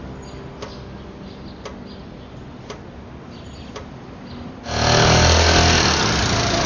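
Pendulum wall clock ticking faintly, about once a second. About four and a half seconds in, loud traffic noise with a low engine rumble comes in suddenly.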